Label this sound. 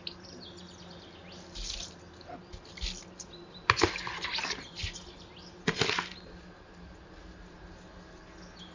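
pouring water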